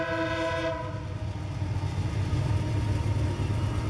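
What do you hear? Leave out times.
CSX freight locomotive's horn sounding a chord.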